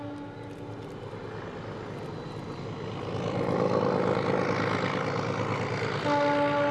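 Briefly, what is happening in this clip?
ALCo DL537 metre-gauge diesel locomotives sounding their horn.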